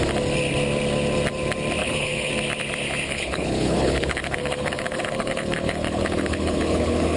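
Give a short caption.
Go-kart engine heard from on board, running loud and continuously, its revs falling off several times into corners and climbing again as the kart accelerates out.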